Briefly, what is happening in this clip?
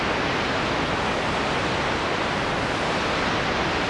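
Steady, even hiss of noise with no voices or other events in it.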